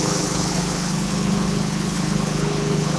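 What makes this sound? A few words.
lawn mower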